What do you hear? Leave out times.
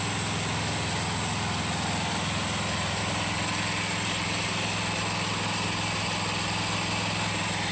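Gasoline engine of a homemade bandsaw sawmill running steadily at an even speed.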